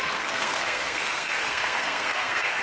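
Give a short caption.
Audience applauding steadily.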